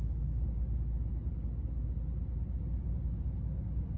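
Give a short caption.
Scania 113 truck's six-cylinder diesel engine and road noise heard from inside the cab while cruising: a steady low rumble.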